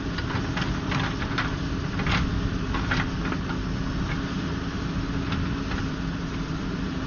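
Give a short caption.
JCB backhoe loader's diesel engine running steadily as the backhoe arm digs and lifts soil. Sharp metallic clanks from the bucket and arm come a few at a time.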